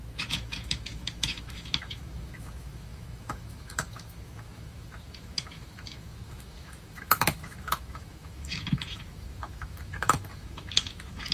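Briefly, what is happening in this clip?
Cat crunching dry kibble from a dish: faint, irregular crunching clicks that come in bunches of several at a time.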